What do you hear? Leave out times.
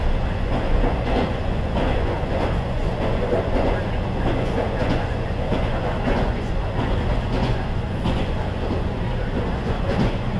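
KiHa 40 series diesel railcar under way.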